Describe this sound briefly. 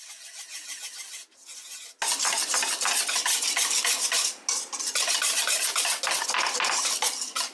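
Wire whisk beating batter in a stainless steel bowl.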